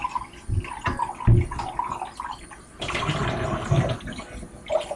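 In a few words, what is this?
water tap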